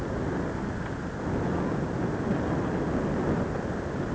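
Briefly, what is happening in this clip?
Loud steady wind rush buffeting the microphone of a camera carried on a moving bicycle.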